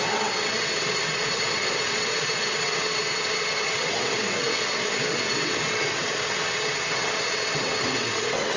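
Electric stand mixer running with a steady motor whine and whir. Near the end the pitch falls as the motor is switched off and winds down.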